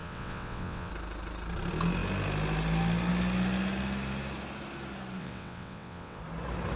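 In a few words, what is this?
truck engine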